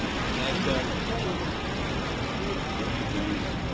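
Steady city street noise: road traffic running as a constant low rumble, with faint voices of people around.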